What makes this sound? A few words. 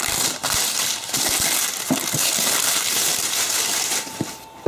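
plastic wrap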